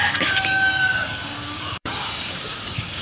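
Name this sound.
rooster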